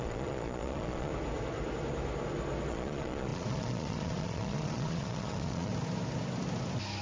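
Steady hum of electric workshop machinery running. Its low tones shift about three and a half seconds in and again near the end.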